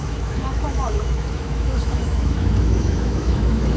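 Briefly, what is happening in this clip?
Small passenger boat's motor running steadily under way: a continuous low rumble.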